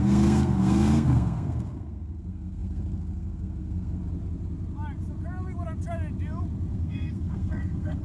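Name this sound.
pickup truck engine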